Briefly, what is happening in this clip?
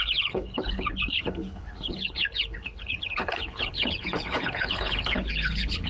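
A flock of 39-day-old silver laced Wyandotte chicks keeping up a steady chorus of high, overlapping peeping calls, with scattered short clicks.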